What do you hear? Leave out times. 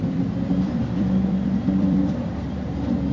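Truck engine and road noise heard from inside the cab while driving, a steady low drone.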